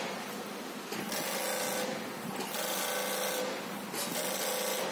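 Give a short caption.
Duke industrial sewing machine with a belt-puller feed running, stitching heavy fibreglass filter-bag fabric.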